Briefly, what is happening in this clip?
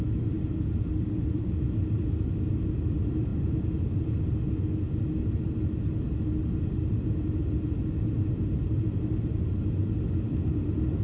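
Cabin noise of a Boeing 767-400ER on final approach with flaps extended: a steady, loud low rumble of engines and airflow, with a constant hum running through it.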